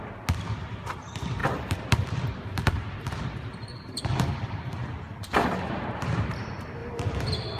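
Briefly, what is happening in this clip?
Several basketballs bouncing irregularly on a hardwood court and striking the rim and backboard, echoing in a large arena, with players' voices in the background.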